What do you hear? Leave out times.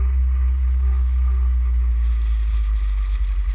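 Ginetta G20 race car's engine heard from the open cockpit over heavy wind rumble.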